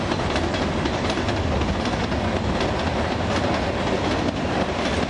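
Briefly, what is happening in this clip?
A Canadian National freight train passing close by.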